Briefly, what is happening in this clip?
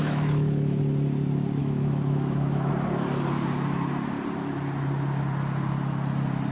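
Heavy traffic on an uphill road: an intercity bus and trucks with their diesel engines working under load, the engine pitch shifting up and down in steps, mixed with the noise of cars passing.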